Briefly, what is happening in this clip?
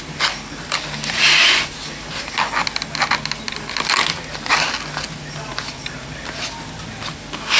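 Paper being handled on a spiral notepad.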